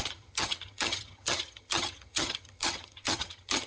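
A steady run of nine hard blows, about two a second, most likely a hammer striking wood while trying to knock a sturdy piece loose.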